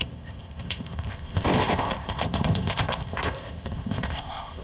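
A run of sharp knocks and clicks on a fibreglass boat deck, with one heavier thud about one and a half seconds in.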